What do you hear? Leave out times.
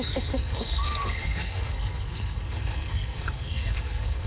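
Steady, high-pitched insect drone, one unbroken tone, with a few short, sharply falling chirps and scattered soft clicks over a low rumble.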